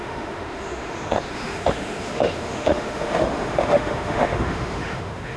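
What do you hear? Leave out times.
The flesh of a dry coconut half being scraped against a knife blade to grate it.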